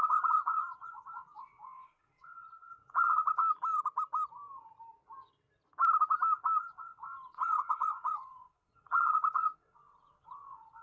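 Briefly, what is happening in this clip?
Zebra dove (perkutut) cooing.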